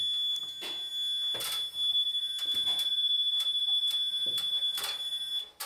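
Fire alarm control panel's fault buzzer sounding one steady high-pitched tone, set off by a smoke detector head being removed from its base; the tone cuts off suddenly near the end. Several short clicks and knocks of handling sound over it.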